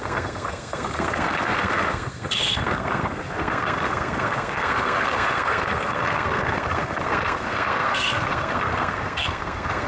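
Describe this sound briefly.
Wind rushing over the microphone of a moving motorcycle, with road and engine noise beneath, rising and falling in gusts.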